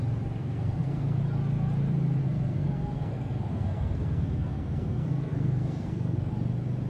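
Passenger train rolling away over the tracks and switch points: a steady low rumble of wheels on rail from its last coaches.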